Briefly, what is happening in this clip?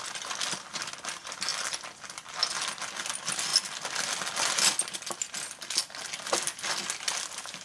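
Small metal pieces and jewellery clinking and jingling inside a plastic zip bag as a hand rummages through them, with the bag's plastic crinkling.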